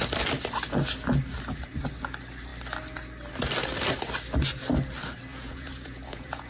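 Tarot cards being handled and laid down on a table: a few separate taps and flicks, near the start, around a second in, and a cluster around four to five seconds in.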